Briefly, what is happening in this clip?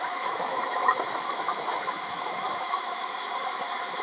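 Underwater sound.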